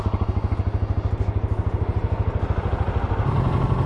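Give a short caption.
Royal Enfield Himalayan 450's single-cylinder engine idling.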